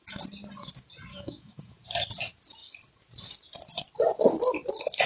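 Bare hands rubbing a wet chermoula marinade into a raw whole chicken: irregular soft wet squelches and slaps, sparse at first and more frequent in the second half.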